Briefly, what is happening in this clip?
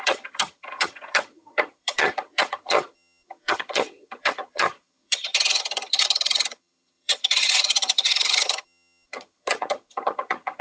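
Small magnetic balls clicking sharply as sheets of them are snapped together onto a block, in quick clusters of clicks.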